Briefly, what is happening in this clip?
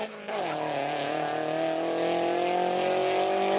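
Two cars launching side by side from a standing start in a drag race: engines held at high revs.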